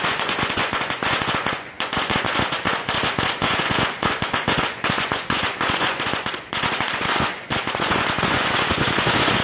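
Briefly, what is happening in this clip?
Strings of firecrackers going off in a rapid, continuous crackle of bangs, broken by a few brief gaps.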